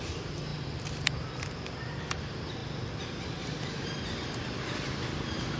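Steady low background rumble with two sharp clicks, about a second and two seconds in, the rumble slowly growing louder toward the end.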